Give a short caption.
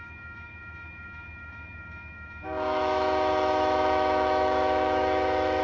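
Approaching Union Pacific freight locomotive.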